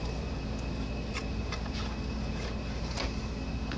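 A few light, unevenly spaced clicks and ticks from handling a fence charger's circuit board and plastic case, one sharper click about three seconds in, over a steady low hum.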